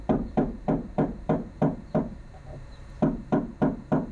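Regular sharp knocks, like tapping with a hammer on metal, about three a second, pausing for about a second after two seconds in and then going on.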